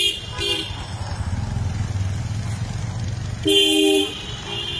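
Vehicle horn honking in street traffic: a short toot just under a second in, then a longer honk and a short toot near the end, over a low traffic rumble.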